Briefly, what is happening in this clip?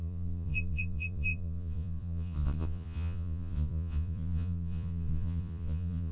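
Car engine and road noise heard from inside the cabin: a steady low rumble whose pitch rises and falls as the car speeds up and slows.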